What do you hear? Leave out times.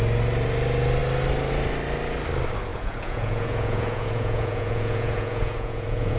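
Moto Guzzi V7's air-cooled transverse V-twin heard from the rider's seat while riding, its engine note rising and falling with throttle and gear changes.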